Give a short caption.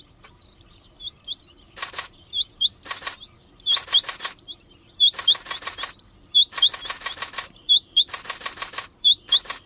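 A male rain quail calling.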